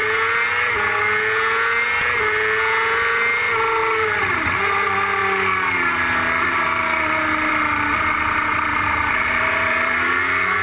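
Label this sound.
race car engine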